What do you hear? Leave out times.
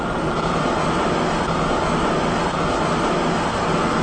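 A sharp click.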